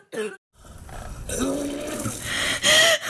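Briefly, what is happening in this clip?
A person coughing.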